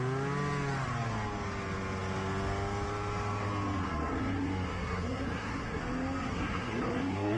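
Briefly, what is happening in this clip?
Polaris Indy XLT 600 snowmobile's three-cylinder two-stroke engine, heard from the rider's seat, revving up and falling back again and again as the throttle is worked through the snow. A steady rushing noise runs underneath.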